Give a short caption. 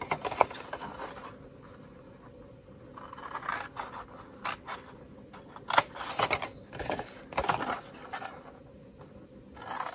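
Scissors making short snipping cuts into printed cardstock, in several separate runs of snips with pauses between them.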